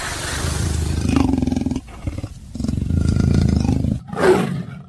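Big-cat roaring played as the sound of a black panther: two long, rough calls of about two seconds each, then two shorter ones near the end.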